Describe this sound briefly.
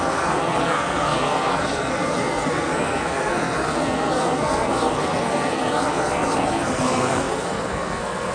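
Handheld propane blowtorch burning with a steady roaring hiss, its sound shifting as the flame is swept over the vinyl wallpaper corner to heat and soften it.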